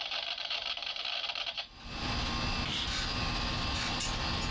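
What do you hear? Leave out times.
Running engine of a large harbour boat under way, a steady low rumble with a constant hum, mixed with wind and water noise.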